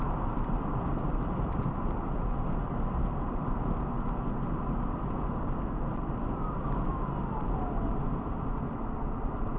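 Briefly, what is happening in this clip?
Steady road noise of a car driving at freeway speed, heard from inside the cabin: an even low rumble of engine and tyres.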